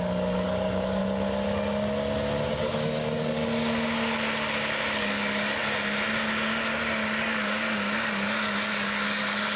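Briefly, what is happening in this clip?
Turbocharged diesel pickup at full throttle pulling the weight sled.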